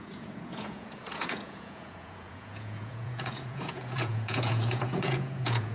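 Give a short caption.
Dry wooden kindling sticks clicking and knocking against each other and against a small stone rocket stove as they are laid into its fire opening, with light metal clinks from the stove's top grate.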